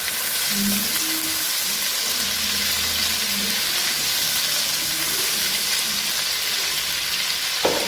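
Shallots, garlic and blended bird's eye chili paste sizzling steadily in hot oil in a non-stick wok while a silicone spatula stirs them. A single sharp tap sounds about seven and a half seconds in.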